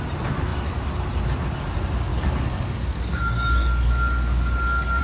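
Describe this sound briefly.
City street traffic.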